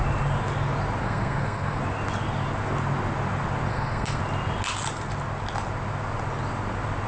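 Crisp cracker (peyek) being bitten and crunched close to the microphone: a few sharp crunches around the middle, the loudest cluster a little after four and a half seconds in, over a steady low hum and hiss.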